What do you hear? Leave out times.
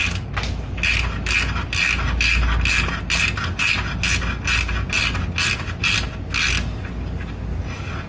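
Ratchet wrench clicking in quick, steady runs as the exhaust bolts of a scooter are turned, over a low steady hum.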